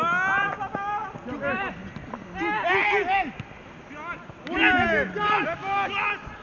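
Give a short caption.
Voices shouting and calling out on an outdoor football pitch during play, in many short separate calls.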